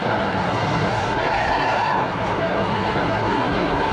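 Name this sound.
horn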